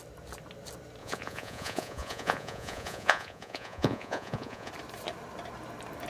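Light clicks and taps of a plastic spice shaker as cayenne pepper is shaken into a pot of chowder, with a louder knock a little past three and a half seconds in, then a wooden spoon starting to stir the thick soup in a stainless steel pot.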